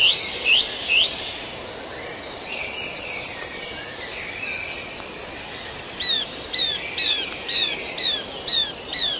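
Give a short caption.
Several birds calling and singing over a steady background hiss: clusters of chirps, fast trills and runs of quick sweeping whistled notes come and go throughout.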